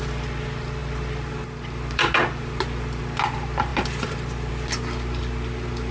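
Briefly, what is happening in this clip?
Microwave oven running with a steady low hum.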